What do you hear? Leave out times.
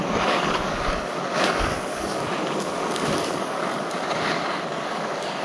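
Handheld kitchen torch burning with a steady hiss, its flame toasting marshmallows.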